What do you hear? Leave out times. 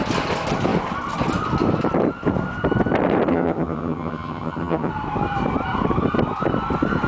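Emergency vehicle siren in a slow wail, its pitch rising and falling in long sweeps, with many short knocks and crackles underneath.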